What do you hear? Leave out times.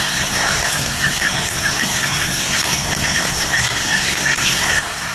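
River snails and crabs cooking on a bamboo grill over hot embers, with many quick pops and crackles over a steady high-pitched hiss.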